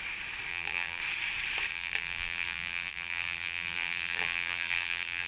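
Cashew paste and ginger paste frying in ghee in a stainless steel pan: a steady sizzle while a wooden spatula stirs it.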